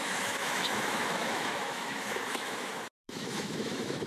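Steady rushing noise with no clear pitch, cutting out completely for a moment about three seconds in.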